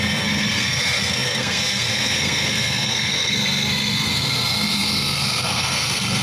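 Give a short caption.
Heavy diesel construction machinery, a slipform concrete paver and an excavator, running steadily.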